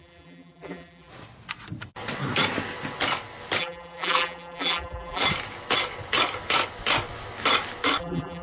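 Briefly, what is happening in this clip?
Blacksmith's hand hammer striking metal on an anvil in a steady run of about a dozen ringing blows.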